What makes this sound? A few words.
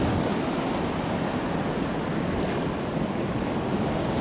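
surf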